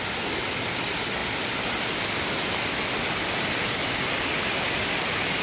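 Mountain-stream waterfall pouring over rock ledges into a deep plunge pool, with shallow water running over stones close by: a steady rush of falling and flowing water.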